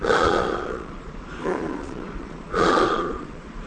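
A man's slow, deep breaths close to the microphone, three of them about a second and a half apart: a rifleman steadying his breathing while holding on the target before the shot.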